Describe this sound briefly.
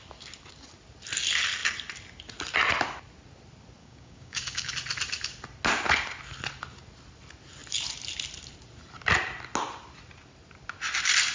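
Hands handling plastic slime moulds and sprinkling loose sequins and beads onto a tray of slime: a string of short hissy rustles and sharp clicks with brief gaps between them.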